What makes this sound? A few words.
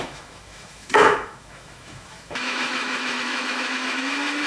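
blender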